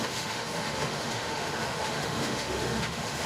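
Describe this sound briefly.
Skid steer brush cutter's spinning blades chewing through brush and saplings, with wood cracking and splintering over the steady hum of the Bobcat T300 compact track loader's diesel engine and the mower's hydraulic drive.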